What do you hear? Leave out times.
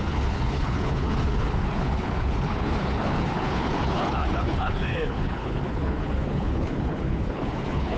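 Wind buffeting the microphone in a steady low rumble over the wash of surf breaking on a sandy shore.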